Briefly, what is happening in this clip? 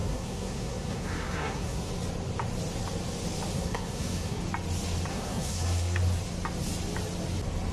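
Busy street traffic with a steady low rumble and vehicle horns honking.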